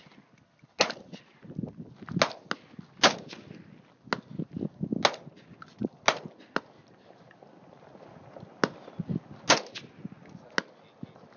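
Gunfire from an AK-47-type rifle and from pistols, about fifteen single shots fired one at a time at irregular intervals.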